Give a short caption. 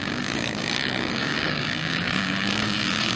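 Several motocross dirt-bike engines revving hard, the pitch rising and falling as riders work the throttle through a corner.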